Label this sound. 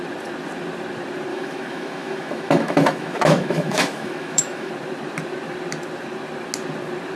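hand tools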